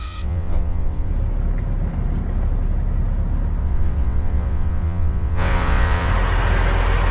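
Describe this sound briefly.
Caterpillar 977 crawler loader's diesel engine running.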